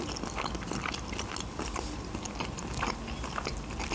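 Close-miked chewing of a mouthful of homemade pizza, a quiet run of irregular wet mouth clicks and smacks, several a second.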